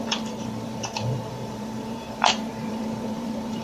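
Small plastic clicks from a Kemei KM-680A grooming kit's handle and attachments being handled: a few faint clicks, then one louder sharp click about two and a half seconds in.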